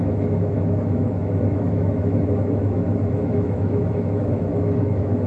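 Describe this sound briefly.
A steady low mechanical hum with a rumble, unchanging in level, with a faint small click or two.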